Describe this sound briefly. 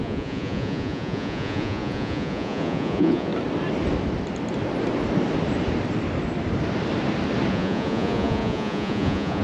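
Steady rush of ocean surf mixed with wind buffeting the microphone.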